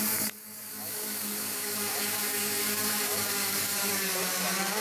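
Quadcopter's four RCMC 2826 brushless motors spinning 9x4.7 props in flight, a steady buzzing hum. About half a second in there is a click and the sound drops away suddenly, then builds back over a second or two. Near the end the pitch dips and then climbs again.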